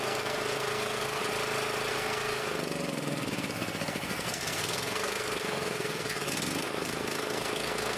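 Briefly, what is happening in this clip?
Honda single-cylinder generator engine catching right after a recoil pull and running on choke.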